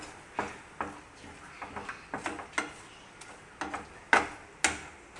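A flat spatula knocking and scraping against a frying pan as fried cauliflower Manchurian is stirred into the sauces: irregular taps, with two louder knocks near the end.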